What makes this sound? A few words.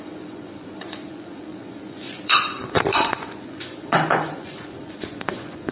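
dishes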